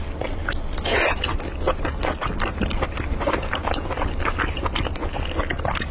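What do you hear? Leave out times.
Close-up eating sounds of a person biting and chewing sauce-glazed pig intestine: a dense run of short mouth clicks and smacks, with a steady low hum underneath.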